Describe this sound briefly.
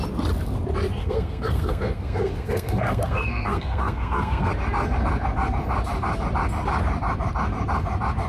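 Rottweilers panting with quick, even breaths.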